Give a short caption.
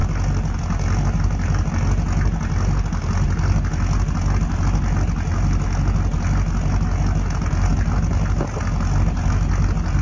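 1950 Pontiac's mostly stock 283 small-block V8 running through a single 2.25-inch pipe into one Porter muffler. It idles steadily.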